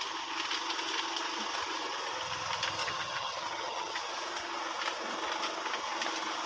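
Motorcycle engine running with its raised rear wheel spinning while maize cobs are pressed against the tyre, the tread stripping the kernels off with a steady rattling scrape and many small clicks of kernels flying off.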